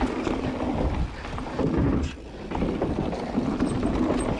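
Mountain bike descending a dirt singletrack: steady tyre rolling noise with the bike rattling and knocking over bumps, and wind buffeting the microphone. Near the end the tyres roll onto a wooden plank boardwalk.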